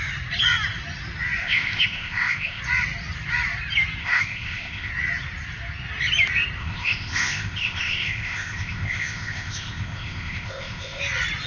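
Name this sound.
dove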